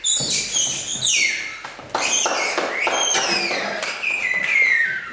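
A run of high whistles, each gliding down in steps from very high to mid pitch, about one a second, with a few light taps among them.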